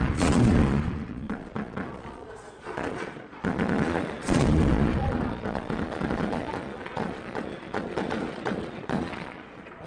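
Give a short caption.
Gunfire: loud single shots and short bursts of automatic fire at irregular intervals, each with an echoing tail.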